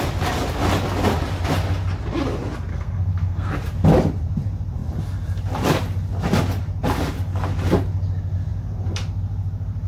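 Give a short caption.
Vinyl of a deflated inflatable rocking horse rustling and crinkling as it is pressed and handled.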